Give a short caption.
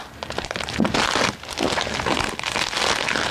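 Plastic mailer bag crinkling and rustling as scissors work at it, with sharp irregular clicks.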